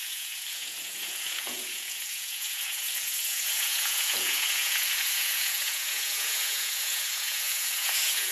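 Whole pomfret shallow-frying in hot oil on a tawa: a steady sizzle that grows louder about three seconds in, as the fish is turned over onto its raw side. A couple of faint knocks come from the steel spoon against the pan.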